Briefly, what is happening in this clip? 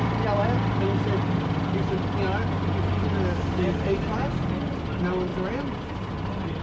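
MAN city bus's diesel engine running with a steady low drone in slow street traffic, with people's voices in the background.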